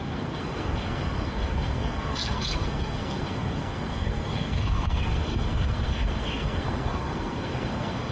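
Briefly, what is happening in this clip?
Birds calling.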